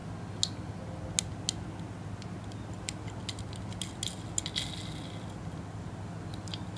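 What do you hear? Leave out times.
Small clicks and ticks of fingers handling a Hot Wheels die-cast car as its rubber tyre is pressed back onto the wheel.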